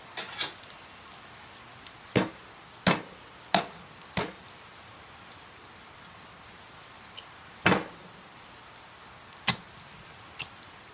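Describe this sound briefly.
A knife cutting raw lamb on a wooden cutting board.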